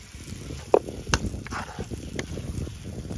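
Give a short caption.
Steel spoon stirring raw goat meat and masala in a steel kadhai: wet squelching of the meat with scattered clicks and scrapes of the spoon against the pan.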